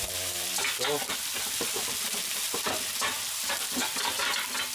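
Hiroshima-style okonomiyaki, a layer of cabbage and pork belly under a batter crepe, frying in a black frying pan: a steady sizzle with scattered crackles.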